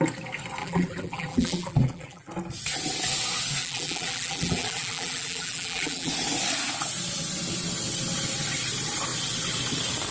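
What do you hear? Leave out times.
Kitchen tap running into a bowl of green mung beans in a stainless steel sink, with water sloshing as the beans are stirred and the rinse water poured off.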